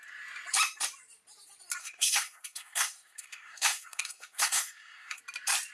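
Hand ratchet clicking in short rasps, roughly one every second, as it runs the clutch pressure plate bolts onto the flywheel.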